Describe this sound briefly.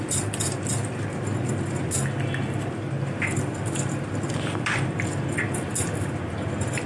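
Hands rubbing wet raw fish pieces in a steel bowl: faint squishing with scattered small clicks and taps against the bowl.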